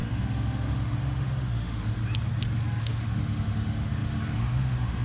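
Sports car engine running steadily at low revs as the car creeps past. Three short high ticks come about two to three seconds in.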